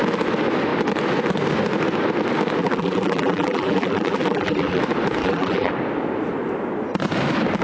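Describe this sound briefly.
Aerial fireworks shells bursting in a dense, continuous barrage of rapid bangs.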